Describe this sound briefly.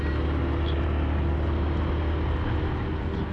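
A vehicle engine running steadily: a continuous low hum with road and wind noise over it.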